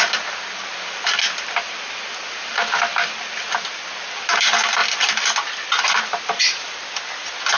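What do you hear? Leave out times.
Irregular clicks, taps and light knocks of a translucent plastic box and plastic offcuts being handled and pressed together on a workbench.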